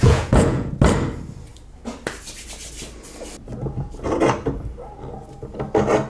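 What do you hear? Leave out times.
Wooden frame being knocked and handled on a workbench.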